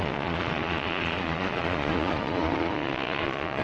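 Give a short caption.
Boeing 747 freighter's four jet engines spooling up for takeoff.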